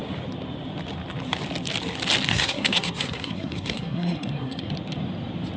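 Low background noise with faint rustling and a few scattered clicks, brightest about two and a half seconds in.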